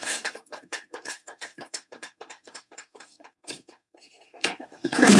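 A quick run of small metallic clicks and scrapes as the cast-iron top of a Boxford lathe tailstock is worked loose from its base. This is followed, about five seconds in, by one loud clunk and a couple of lighter knocks as the heavy casting is set down.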